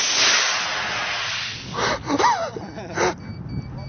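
Aerotech G80 composite rocket motor igniting as a LOC Precision Aura lifts off the pad: a sudden loud rushing hiss that fades over about two seconds as the rocket climbs away.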